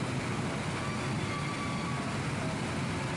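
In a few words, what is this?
go-kart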